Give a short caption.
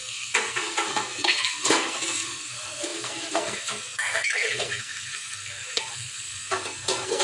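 Cauliflower, potatoes and freshly added tomatoes frying in oil in a metal pan: a steady sizzle, with a steel spoon scraping and clinking against the pan now and then.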